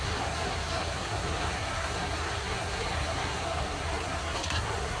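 Canadian Pacific GP20C-ECO diesel locomotive, with its MTU 12-cylinder engine, idling with a steady low rumble. A short high squeal sounds once near the end.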